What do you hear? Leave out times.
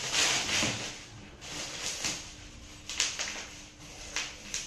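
Plastic bubble wrap and bag crinkling and rustling in short bursts as a tripod is pulled out of its packing.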